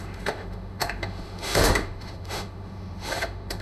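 Scattered clicks and knocks from handling a cordless drill against a metal vacuum cleaner housing while the drill is stopped, with one louder knock a little under two seconds in.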